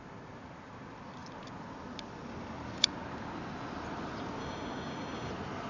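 Steady background road-traffic rumble that swells gradually louder. A few faint sharp clicks sit on top, with one loud click a little past two and a half seconds in.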